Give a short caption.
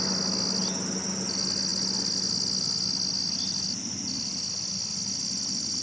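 Insects singing in a steady, high-pitched chorus.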